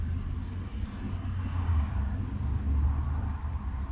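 Düwag GT8S articulated tram running along the line, heard from inside the passenger car as a steady low rumble.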